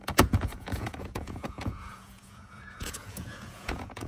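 Hard plastic interior trim panel being handled and pushed into its slots beside the pedals, giving a run of sharp clicks and knocks, several in the first second and a louder one near the end.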